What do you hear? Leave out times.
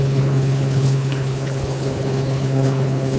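A steady low hum made of several held tones.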